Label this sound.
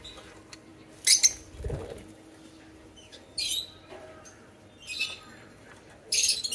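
lovebird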